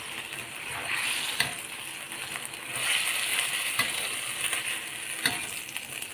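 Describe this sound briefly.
Chicken pieces sizzling in curry sauce in a wok, stirred with a spatula that clicks and scrapes against the pan again and again.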